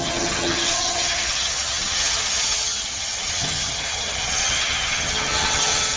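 WP-class steam locomotive venting steam: a loud, steady hiss.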